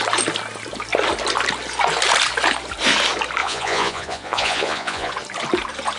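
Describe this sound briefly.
A Rottweiler paws again and again at a toy in the water of a shallow plastic dog pool, splashing hard and irregularly.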